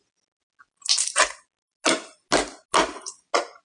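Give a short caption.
Fingertips poking and pressing into thick, glossy slime, giving a string of sharp wet clicks and pops as air pockets burst, in irregular runs with short pauses.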